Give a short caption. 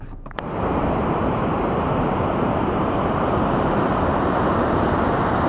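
Steady rush of a flooded river pouring over rapids and a low dam spillway.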